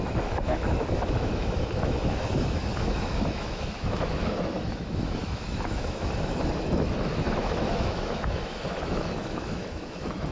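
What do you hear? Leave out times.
Mountain bike riding fast over a rough forest trail: a continuous rattle and clatter of the bike over roots and stones.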